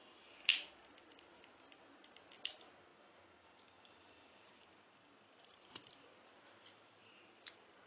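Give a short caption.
Scattered sharp clicks and snips from close handwork on nylon macrame cord: plastic beads being handled, a lighter, and scissors cutting the cord.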